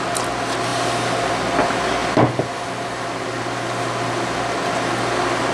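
Steady hum of a portable induction cooktop running under a pan of roux and stock being heated to a boil, with one sharp knock about two and a half seconds in.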